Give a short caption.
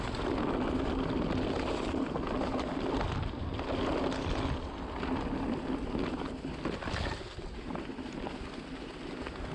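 Mountain bike riding a forest singletrack: knobby tyres rolling over dry leaves and dirt, with a steady clatter of small knocks and rattles from the bike and wind on the microphone.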